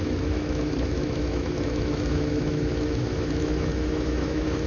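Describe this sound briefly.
Motorcycle engine droning steadily at cruising speed, with wind and road noise.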